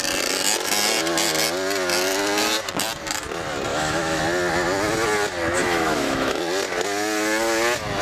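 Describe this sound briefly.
Two-stroke Kawasaki KX80 dirt bike engine, 80 cc single cylinder, heard from the bike itself as it is ridden, its pitch repeatedly climbing as the throttle opens and dropping off between bursts, over and over.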